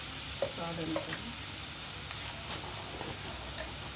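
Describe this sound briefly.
Tomato-onion masala frying in a non-stick kadai, sizzling while a wooden spatula stirs it, with scattered clicks and scrapes of the spatula against the pan.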